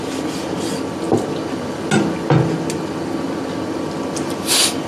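Kitchen knife cutting through boiled octopus tentacle on a plastic cutting board: three sharp knocks of the blade meeting the board, the last two close together, then a short swish near the end, over a steady low hum.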